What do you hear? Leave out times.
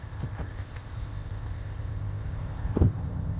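2018 Kia Sorento SX Turbo's turbocharged four-cylinder engine idling, a steady low hum.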